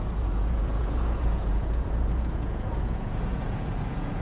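Steady low rumble of motor-vehicle traffic, a little louder in the first three seconds.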